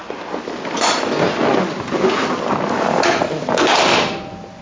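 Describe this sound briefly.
Knocks, scrapes and clatter from moving about inside the sheet-metal body of a 1970 Citroën HY van.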